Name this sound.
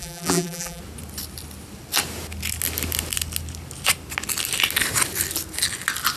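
slime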